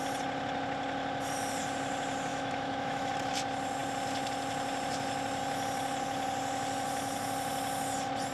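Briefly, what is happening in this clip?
Diesel engine of a John Deere 2038R compact tractor running steadily while it works its backhoe.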